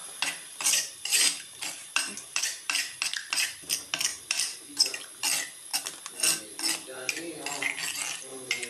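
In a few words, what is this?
spoon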